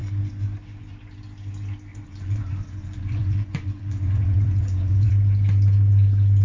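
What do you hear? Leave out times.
Bosch front-loading washing machine: the motor hums low and steady as the drum turns wet laundry, with water sloshing.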